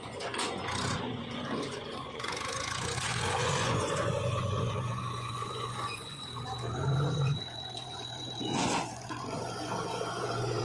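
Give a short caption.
Diesel engines of a tractor and a JCB 3DX backhoe loader running and working, with a few louder scraping and clanking noises from the loader bucket and the steel tipping trolley.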